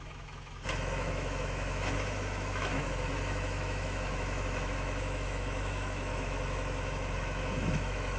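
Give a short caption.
Diesel engines of a tractor and a JCB backhoe loader running while the backhoe loads soil into the tractor trolley.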